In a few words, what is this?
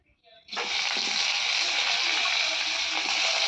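frying onions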